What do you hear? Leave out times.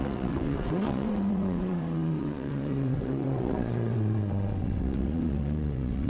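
Lamborghini Gallardo Super Trofeo race car's V10 engine heard from inside the cabin at low speed. The revs rise and fall repeatedly.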